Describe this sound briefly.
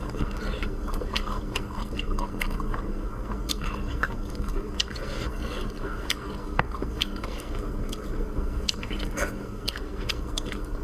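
Close-miked eating of cold soy-marinated shellfish: chewing and biting with many small, sharp wet clicks as the meat is pulled from the shells and eaten, over a steady low hum.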